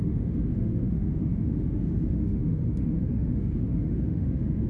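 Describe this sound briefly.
Steady low rumble of a Boeing 737's jet engines and rushing air, heard inside the cabin during the climb after takeoff.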